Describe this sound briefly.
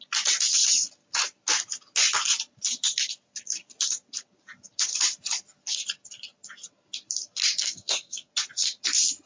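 A sheet of white paper being folded into quarters and creased by hand, rustling and crinkling in many short, irregular crackles.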